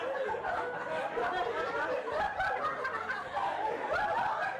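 A crowd of teenagers talking over one another and laughing, with no single voice standing out.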